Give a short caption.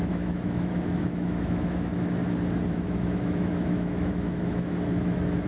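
Steady electrical hum of a Metro-North M7A electric multiple-unit train.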